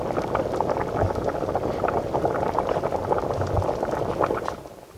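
Thick tomato stew bubbling and popping in a pot on the stove, a dense run of small blips that stops near the end.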